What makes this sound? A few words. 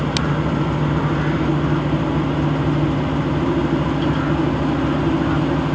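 diesel locomotive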